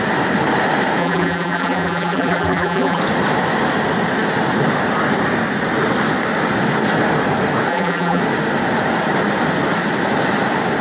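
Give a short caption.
Steady running noise of a train moving along the track, heard from inside at the front of the train.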